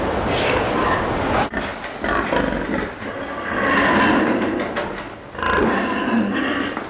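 Pigs squealing and grunting over a steady, noisy barn din, with the loudest pitched squeals about four seconds in and again near the end.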